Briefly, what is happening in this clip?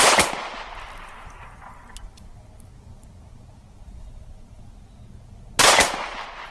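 FN 509 9mm semi-automatic pistol firing 115-grain full-metal-jacket rounds in slow, deliberate single shots.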